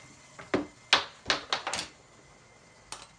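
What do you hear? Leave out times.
Small balls and plastic toy parts rolling, rattling and clicking through a home-built chain reaction.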